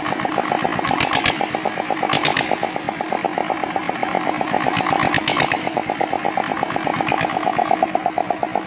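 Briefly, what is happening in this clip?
Freshly overhauled Dongfeng R175A single-cylinder diesel engine running steadily, its fast even firing beat going throughout, with a few sharper knocks now and then.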